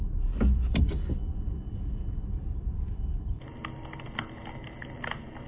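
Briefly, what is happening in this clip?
Sharp clicks of leather high-heeled boots working a car's pedals over a low rumble.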